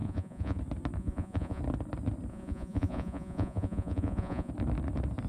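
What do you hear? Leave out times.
A dense barrage of fireworks: a continuous low rumble of bursting shells with many rapid cracks and pops layered over it.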